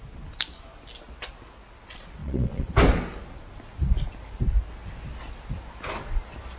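Street ambience with a low rumble and a few scattered sharp clicks and knocks, the loudest a sharp knock about two and a half seconds in, followed by a couple of dull thumps.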